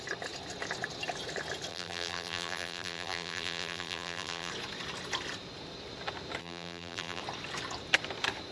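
Water trickling from a canteen into a small pot, filling it to boil for coffee; the pouring stops about five seconds in. A couple of sharp clicks near the end.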